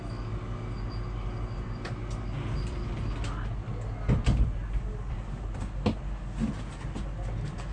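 A few hard knocks and clunks over a steady low hum. The loudest pair comes about four and a half seconds in, and another follows near six seconds.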